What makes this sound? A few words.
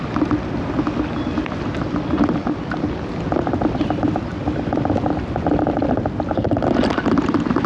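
rain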